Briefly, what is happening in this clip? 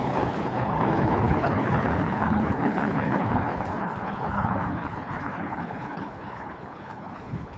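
A passing motor vehicle.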